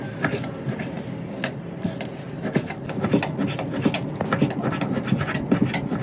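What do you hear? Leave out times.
Chef's knife slicing raw beef skirt steak thinly on a cutting board: a long run of quick, irregular light taps and clicks.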